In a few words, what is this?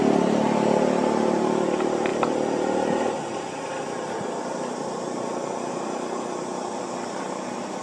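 engine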